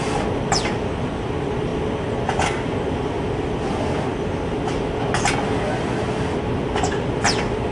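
ESE US2000DX SMT screen printer cycling in test mode: a steady machine hum with a faint steady tone under it, broken by a series of sharp clicks and two quick downward-swooping whines, the loudest about a second in and near the end, as its mechanisms move.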